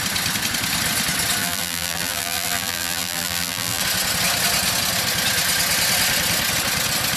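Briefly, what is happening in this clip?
Engine of a British Anzani Iron Horse two-wheeled walking tractor running steadily under load as it pulls a plough through the soil.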